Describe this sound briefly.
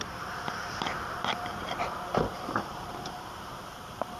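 Scattered clicks, taps and rustles of a handheld phone being moved inside a car's cabin, from the front seat to the back.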